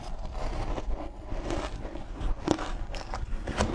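Ice coated in matcha powder being bitten and chewed, a run of irregular crunches one after another.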